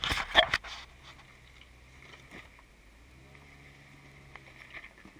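Jeep Wrangler JK crawling over a loose rocky trail: a burst of loud crunching and clattering for about the first second, then the engine's faint, steady low hum at crawling pace.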